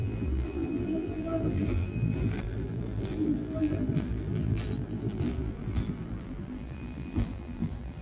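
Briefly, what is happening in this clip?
A 71-623 (KTM-23) low-floor electric tram passing close by, with a high steady whine and a run of clacks as its wheels go over the rail joints.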